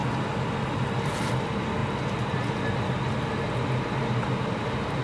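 A steady hum and hiss runs throughout while a wooden spatula stirs a fish stew in a nonstick pot, with a brief faint scrape about one and a half seconds in.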